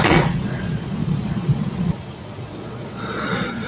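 A single short, sharp click about a quarter second in, then faint room tone that falls to near silence about two seconds in.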